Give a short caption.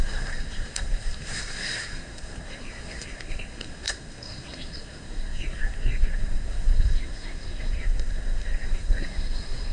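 Small birds chirping in short, scattered calls, over a low rumble, with a few sharp clicks.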